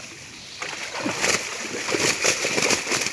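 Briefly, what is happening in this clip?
Water splashing and sloshing in shallow muddy water as a seine net is hauled in hand over hand.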